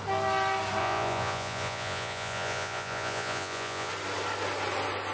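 Multi-tone air horn of a Norfolk Southern maintenance-of-way rail vehicle sounding two short blasts close together, starting just after the beginning, over the steady low rumble of the approaching machine.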